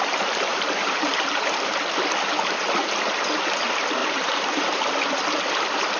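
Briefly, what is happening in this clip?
A low rumble.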